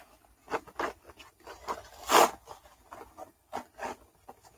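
Cardboard toy packaging being handled and worked open by hand: scattered small rustles and clicks, with one longer, louder rustle a little over two seconds in.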